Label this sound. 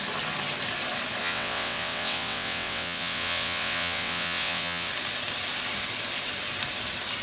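frying food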